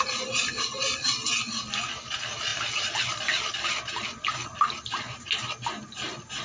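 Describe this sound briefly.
Metal ladle stirring a creamy liquid in a metal wok: irregular rasping scrapes against the pan, with sharp clinks of metal on metal.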